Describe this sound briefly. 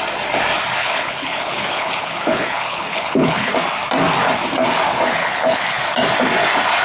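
Cauliflower Manchurian in thick sauce sizzling in a nonstick pan while a spatula stirs and tosses it, with irregular clicks and knocks of the spatula against the pan.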